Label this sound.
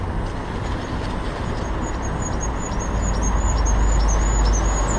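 songbird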